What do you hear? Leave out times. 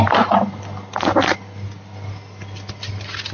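Handling noise from a phone being picked up and moved: scratchy rustling and scraping in several short bursts.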